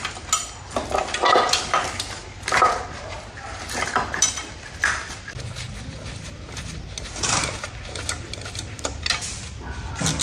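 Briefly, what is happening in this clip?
Metal parts and hand tools on a rusty motorcycle clinking, tapping and knocking, with scattered short clinks and scrapes during disassembly.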